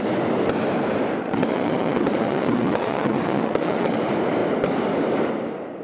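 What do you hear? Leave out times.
Multi-shot consumer firework cake, OMG Fireworks' 'OMG 19', firing a long run of aerial shots.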